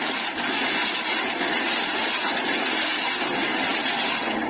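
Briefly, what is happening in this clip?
Half-bag tilting-drum concrete mixer running steadily on its 2 HP single-phase electric motor, the drum turning.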